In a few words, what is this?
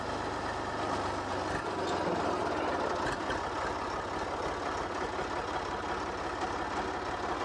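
tractor engine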